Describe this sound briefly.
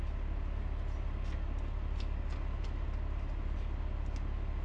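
A heavy tow truck's engine runs with a steady low rumble.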